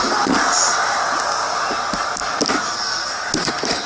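A few sharp clicks and pops, two close together near the end, over a faint steady hiss.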